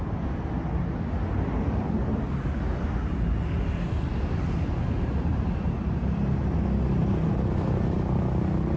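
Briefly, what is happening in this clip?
City road traffic.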